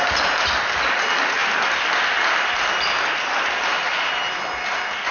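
Spectators clapping after a point in a table tennis match, a steady spell of applause that starts suddenly and dies away near the end.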